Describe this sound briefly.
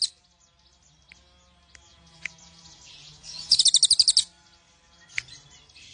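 A cililin songbird singing loudly.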